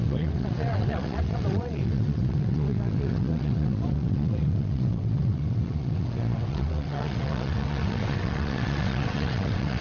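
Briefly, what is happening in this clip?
A car driving along a winding mountain road: a steady low rumble of engine and road noise, with faint voices now and then.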